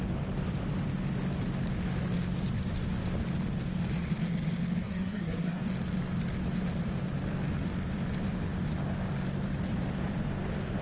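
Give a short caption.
ATV engine running steadily at cruising speed, a constant drone with rushing noise underneath.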